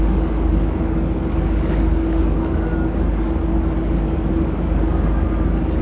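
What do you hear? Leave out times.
Boat engine running steadily under way: a constant low drone with one steady hum held throughout, mixed with wind and water rush.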